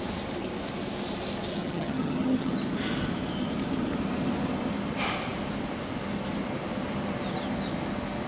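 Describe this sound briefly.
Paint roller on an extension pole rolling paint over the steel side of a freight car, making repeated rubbing strokes over a steady low hum.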